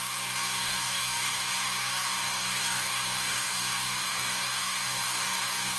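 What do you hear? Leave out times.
Creality Falcon2 diode laser engraver running while it cuts.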